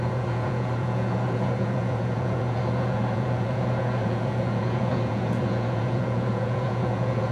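Steady low hum over an even hiss, unchanging throughout, with no distinct events.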